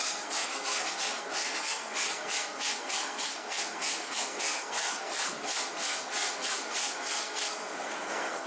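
Scrubbing at a stain on a shirt's fabric with quick back-and-forth strokes, about three a second, which stop about seven and a half seconds in.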